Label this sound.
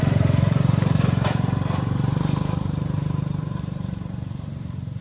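engine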